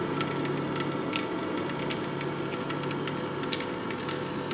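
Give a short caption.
Electric screw oil press running with a steady motor hum while it crushes hemp seeds, with scattered crackling from the seeds breaking in the screw.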